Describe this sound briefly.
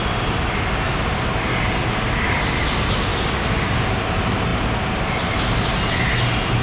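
Steady ambient background noise: an even rumble and hiss with a faint steady hum and a few faint high chirps.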